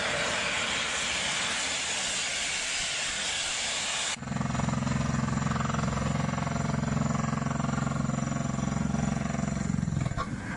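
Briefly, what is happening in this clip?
Borehole drilling rig running, with a loud hiss of air blowing dust and rock cuttings up out of the hole.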